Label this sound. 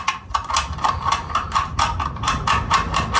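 ratchet wrench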